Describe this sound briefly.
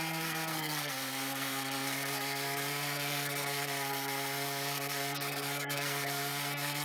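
Stihl MS 880 two-stroke chainsaw at full throttle, ripping a slab along an oak log in a chainsaw mill. Its pitch sags and recovers as the load changes.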